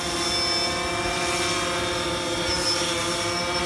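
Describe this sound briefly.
DJI Phantom 3 SE quadcopter drone hovering, its propellers giving a steady whine of several tones that shift slightly in pitch now and then.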